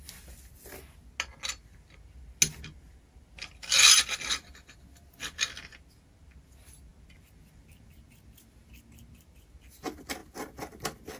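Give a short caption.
Metal parts of a Record No 50 combination plane being handled and reassembled: a few sharp clicks, fine ticking and short rasping bursts as threaded steel rods are screwed into the cast-iron body.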